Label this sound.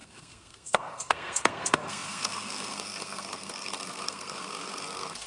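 power tool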